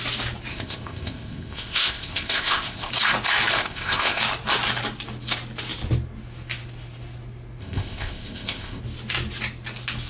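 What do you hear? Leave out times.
Trading card pack wrapper crinkling and tearing as it is opened by hand, in repeated bursts with short pauses between them.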